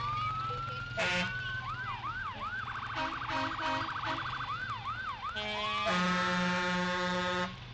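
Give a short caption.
Fire truck sirens wailing as the trucks pass slowly, several rising-and-falling sweeps overlapping.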